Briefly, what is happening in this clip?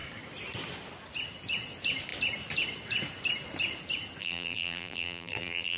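Insects trilling steadily, with scattered sharp clicks and knocks.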